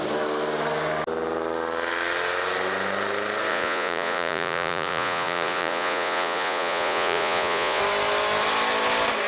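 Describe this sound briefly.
Mazdaspeed3's turbocharged 2.3-litre four-cylinder engine making a full-throttle dyno pull.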